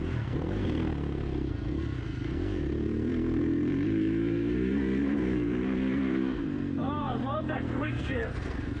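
KTM dirt bike's engine running while ridden along a dirt track, the revs climbing about two and a half to three and a half seconds in and dropping off about six and a half seconds in.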